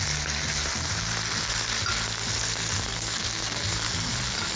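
Spinach sizzling in hot oil with sliced garlic in a frying pan, being turned with metal tongs.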